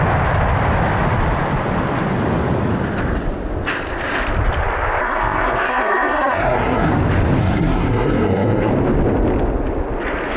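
Sea waves breaking and washing over a pebble beach: a steady surging rush with a deep rumble that swells about two-thirds of the way through. Pebbles clatter about three and a half seconds in and again near the end.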